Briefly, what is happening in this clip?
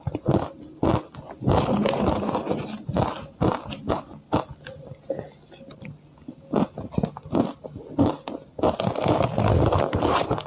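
Close-miked crunching and chewing of powdery frozen ice dusted with matcha.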